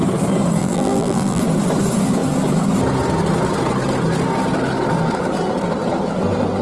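Diesel-hauled train running past on the track, its wagons rolling steadily.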